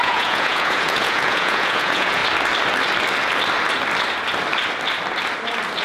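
A roomful of people applauding, with a vocal whoop trailing off at the start; the clapping thins out into separate claps near the end.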